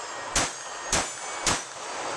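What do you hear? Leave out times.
A shot-timer beep.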